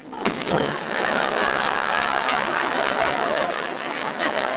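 Sitcom laugh track: a crowd laughing, swelling up about half a second in and carrying on loudly.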